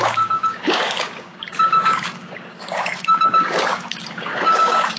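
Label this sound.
waves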